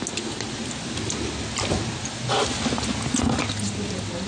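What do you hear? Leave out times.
Fish and a tied plastic bag being handled and shifted in a plastic bin by hand.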